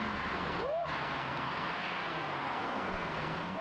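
Nissan 350Z's V6 exhaust running loud at high revs close by, cutting in abruptly just after the start; the revs dip and climb again near the end.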